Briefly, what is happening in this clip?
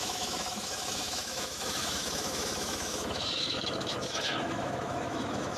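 Homemade bench circular saw ripping a dry acacia log: the engine-driven blade runs steadily while its teeth rasp through the wood. The high cutting hiss drops away briefly a few times while the drive keeps running.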